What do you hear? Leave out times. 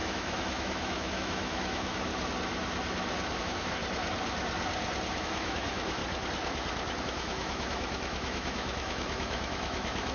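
John Deere 60 two-cylinder tractor engine running under load while it pulls a PTO-driven one-row forage chopper through standing corn. The engine and chopper make a steady, unbroken mechanical din.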